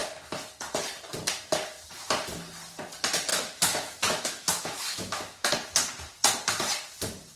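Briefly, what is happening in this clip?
Hockey stick blade and pucks clacking on a hard floor as shots are taken.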